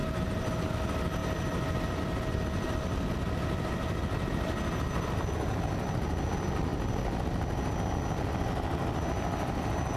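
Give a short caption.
Helicopter in flight heard from inside the cabin: a loud, steady rotor and engine drone with a constant whine above it.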